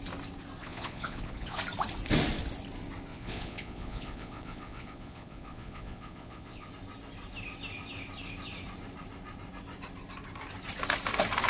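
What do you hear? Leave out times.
Black Labrador retriever panting rapidly with its mouth open, wet from its bath while standing in a tub of water.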